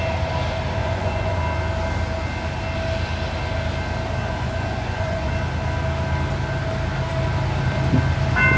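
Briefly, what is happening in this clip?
Approaching diesel freight locomotives: a steady low engine rumble.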